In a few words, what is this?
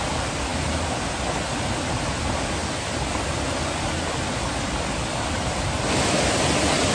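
water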